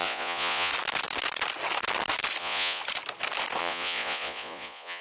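A car ploughing off the road into deep snow, heard from inside the cabin: a dense, continuous crackling and clattering of snow and ice striking the body and windscreen, easing off about four and a half seconds in.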